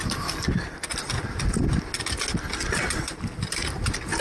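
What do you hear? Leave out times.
Footsteps of someone walking along a paved footpath.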